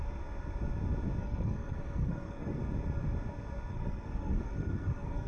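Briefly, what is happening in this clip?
Gusty wind buffeting the onboard microphone of a radio-controlled model ship under way, over a steady whine from the model's drive motors.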